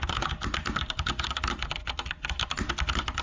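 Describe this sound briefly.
Typing on an Epomaker GK96S mechanical keyboard with brown tactile switches and thick PBT keycaps: a fast, steady clatter of keystrokes.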